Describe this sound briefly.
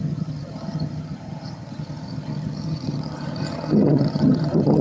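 Engines of a giant multi-engine radio-controlled foam airplane droning as it flies overhead.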